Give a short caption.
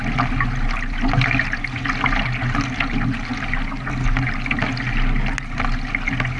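K1 racing kayak paddled at race pace: repeated paddle splashes over a steady rush and trickle of water along the hull.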